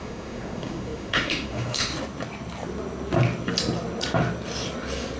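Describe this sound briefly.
Two people chewing fried momos, with forks clicking and scraping against metal plates in short, irregular clicks.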